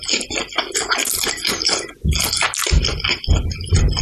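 A person chewing a mouthful of food with the mouth close to the microphone: a run of wet smacking clicks.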